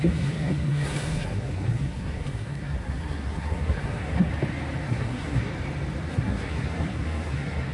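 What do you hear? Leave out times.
Steady low rumble of a car's engine and road noise in slow, near-stopped city traffic.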